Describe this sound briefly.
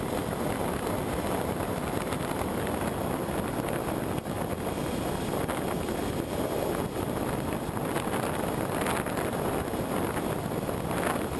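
Steady rush of airflow over the microphone of a camera riding on a Bixler electric RC plane in flight, mixed with the drone of its motor and propeller.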